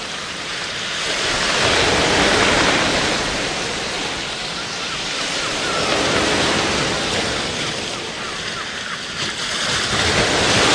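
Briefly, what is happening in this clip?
Ocean surf: waves wash in and draw back.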